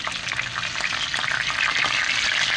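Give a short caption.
Whole mullet frying in hot oil in a pan: a steady sizzle and crackle of spitting fat, with scrapes and clicks of a spatula and forks turning the fish.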